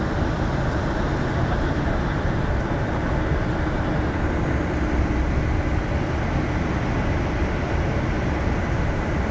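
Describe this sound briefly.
Steady low rumble inside a bus cruising on a motorway: engine hum and tyre noise, unchanging throughout.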